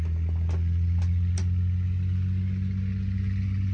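An engine running steadily with a low, even drone, with a few light clicks in the first two seconds.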